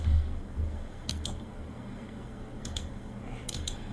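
Sharp clicks of computer input at a desk: one at the start with a dull low thud, then three quick pairs of clicks spaced about a second apart.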